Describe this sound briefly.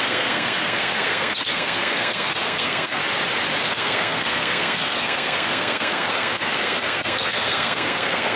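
Steady rain falling on woodland foliage: an even hiss with louder single drops ticking now and then.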